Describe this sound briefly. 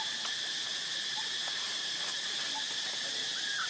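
Steady high-pitched drone of forest insects, several even tones holding without a break. A few faint short chirps and light clicks sound over it.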